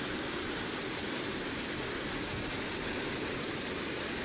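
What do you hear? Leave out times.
Waterfall rushing over a rocky cascade.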